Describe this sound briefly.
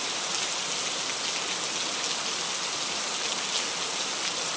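Steady, even hiss of rain-like noise with a few faint ticks.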